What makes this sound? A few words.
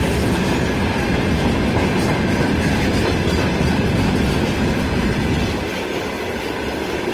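freight train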